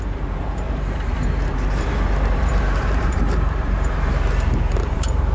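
A 1969 Mercedes-Benz 280SL's 2.8-liter inline-six running steadily as the car drives at low speed, heard from the driver's seat of the open convertible, with tyre and wind noise.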